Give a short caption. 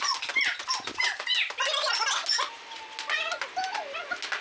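Skipping rope slapping the hard dirt again and again as it turns, with short sharp impacts from the jumpers' feet.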